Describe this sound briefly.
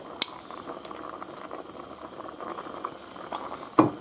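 Chickpeas boiling in a stainless steel pot, a steady bubbling.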